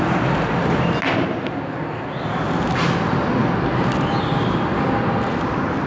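Marker writing on a whiteboard, with a short squeak near the end, after a sharp knock about a second in, over a steady background hiss.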